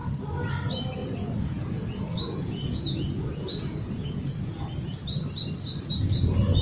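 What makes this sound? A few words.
insects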